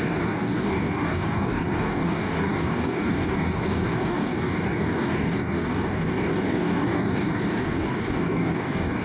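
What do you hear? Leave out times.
Iseki HC80P rice combine harvester running steadily as it cuts and threshes standing rice: an even engine drone with a steady high whine on top.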